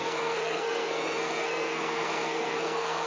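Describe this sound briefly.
Diesel engine of a 2007 Morbark Tornado 15 wood chipper running steadily.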